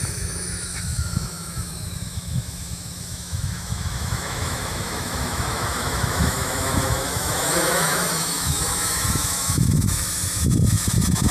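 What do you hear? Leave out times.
A small WLtoys Q333B toy quadcopter's rotors whirring as a high, hissing whine that slowly grows louder as it flies nearer.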